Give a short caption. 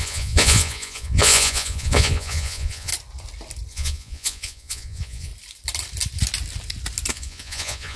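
Irregular crackling and clicking, like something being crumpled or handled.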